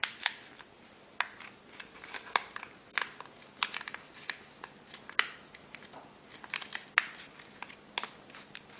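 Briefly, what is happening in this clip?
Paper being handled and pressed into shape: irregular sharp crinkles and clicks from a rolled paper tube being squared up.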